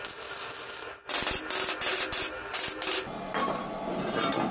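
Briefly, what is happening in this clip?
Stick (arc) welding on steel angle iron.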